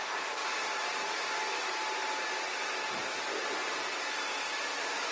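Steady, even hiss like rushing air, with a faint steady whine in it; it does not change.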